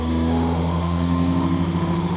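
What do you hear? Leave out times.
Two-stroke moped engine running hard on a roller dynamometer.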